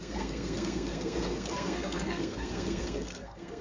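Continuous wooden clattering and rattling from a traditional wooden hand-driven machine, its long pole being worked back and forth by hand. The clatter eases shortly before the end.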